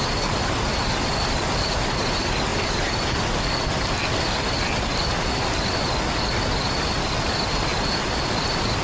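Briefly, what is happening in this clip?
River water flowing steadily over a shallow, stony bed, an even rushing hiss, with a high, fast-pulsing insect chirring and a thin steady high tone over it.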